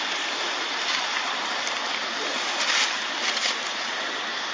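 Steady outdoor background hiss, with a few brief crackling rustles of dry leaves, about half a second in and again around two and a half to three and a half seconds in, as the monkeys move over leaf-strewn stones.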